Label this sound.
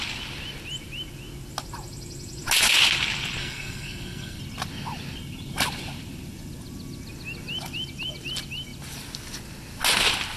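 whip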